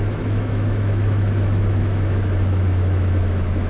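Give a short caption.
Scania K230IB coach's 230 hp Scania DC9 diesel engine running on the move: a low drone that grows louder and eases off again several times, with a steady rumble of road noise.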